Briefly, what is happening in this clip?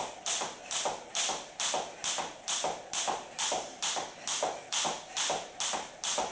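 Jump rope skipping on a wooden floor.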